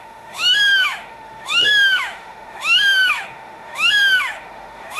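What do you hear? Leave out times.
Newborn Norwegian Forest Cat kitten mewing over and over.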